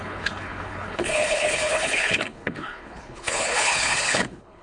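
Cordless Milwaukee impact driver driving screws into the OSB skin of a structural insulated panel, in two runs of about a second each, each with a steady whine over rapid hammering.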